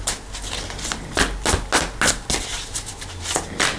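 A deck of cards being shuffled by hand: a scatter of irregular card flicks and snaps, a few sharper ones around the middle and just before the end.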